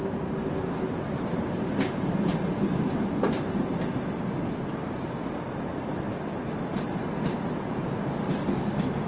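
Passenger coaches of an arriving train rolling past, a steady rumble with sharp clicks from the wheels crossing rail joints, several coming in pairs about half a second apart.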